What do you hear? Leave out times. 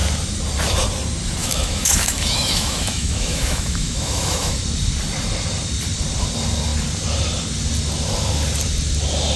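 Outdoor ambience with a steady low rumble on the microphone.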